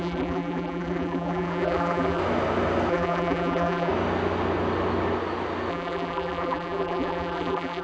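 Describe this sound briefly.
Metrolink diesel commuter train with bilevel coaches moving through the station.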